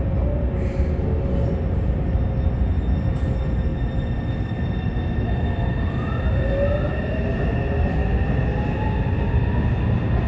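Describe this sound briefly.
Taipei Metro C301 train pulling out of an underground station: a steady rumble of the cars on the rails.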